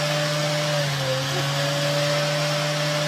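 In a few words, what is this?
electric motor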